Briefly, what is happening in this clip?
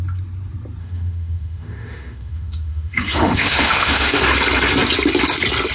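Boiler water running out of the blowdown drain of a McDonnell & Miller No. 67 float-type low-water cut-off, through a pipe into a plastic bucket, flushing sediment out of the float chamber.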